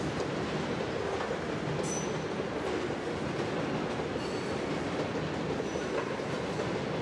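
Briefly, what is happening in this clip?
Covered hopper cars of a long freight train rolling steadily past: a continuous rumble of steel wheels on rail, with a few brief, faint high squeals from the wheels.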